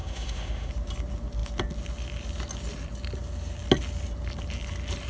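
Small metallic clicks from a homemade valve spring compressor being backed off on a Subaru EJ22T cylinder head, letting the valve spring retainer rise onto the keepers. One sharper click about four seconds in. A faint steady hum runs underneath.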